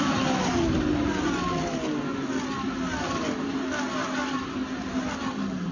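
GT3 race cars passing at speed one after another, each engine note dropping in pitch as the car goes by, overlapping, then fading away near the end.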